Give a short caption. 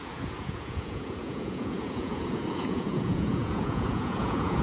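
Ocean surf washing on the shore with wind buffeting the microphone.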